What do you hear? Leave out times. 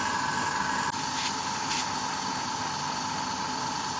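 Airbrush spraying paint.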